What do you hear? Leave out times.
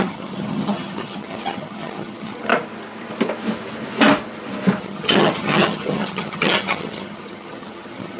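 Plywood box on cheap low-profile ball bearing rollers being worked into a corner cabinet: the rollers rattle and rumble noisily over the cabinet floor, with wooden knocks and scrapes in irregular bursts.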